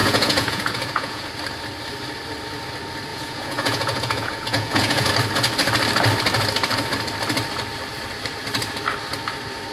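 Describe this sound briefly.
Ginger slicing machine running and slicing fresh ginger fed into its hopper. Several stretches of loud, rapid clattering cutting alternate with quieter stretches where only the machine's steady hum is left.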